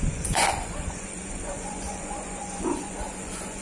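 An empty quarter bottle of whisky thrown away, landing with one sharp knock about half a second in. A faint thin steady tone follows for about a second and a half.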